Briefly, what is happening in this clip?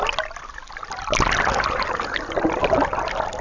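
Creek water heard underwater through a hydrophone: a steady bubbling, gurgling flow of water rushing past rocks.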